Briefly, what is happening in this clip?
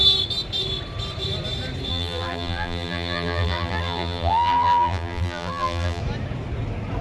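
Busy street ambience: people talking and the low rumble of vehicles.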